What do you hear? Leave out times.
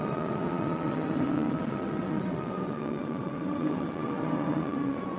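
BMW M3 V8 engine heard from inside the race-caged cabin while lapping at speed.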